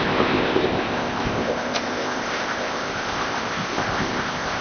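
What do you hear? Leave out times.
Shallow river running steadily over rocks in a small riffle, a constant rush of water.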